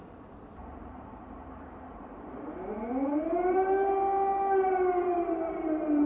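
Civil-defence air-raid siren wailing over a steady low background noise. It comes in about two and a half seconds in, rising in pitch, then holds and slowly falls away.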